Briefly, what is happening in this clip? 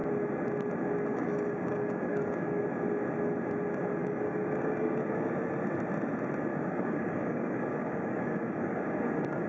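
Steady jet engine and airflow noise inside the cabin of an Airbus A321 in flight.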